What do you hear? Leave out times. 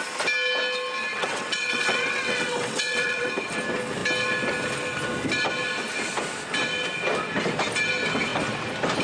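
Black River and Western No. 60, a 2-8-0 steam locomotive, rolling slowly past with its coaches, its wheels and running gear clanking steadily over the rail joints.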